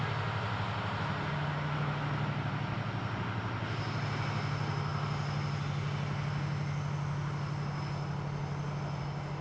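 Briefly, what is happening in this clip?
Container freight train rolling past on a curve, its wheels squealing over the steady drone of a diesel locomotive engine.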